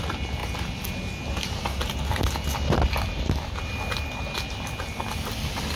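A dog chewing a raw narrow-barred Spanish mackerel head: scattered small clicks and crunches of teeth on fish bone, with a few loud sharp cracks close together around the middle.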